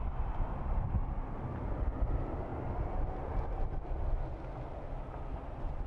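Rolls-Royce RB211 jet engines of a Boeing 757-200 heard from a distance as it rolls down the runway after landing: a steady, rushing rumble, with wind buffeting the microphone.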